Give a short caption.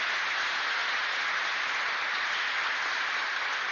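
A crowd of wedding guests applauding.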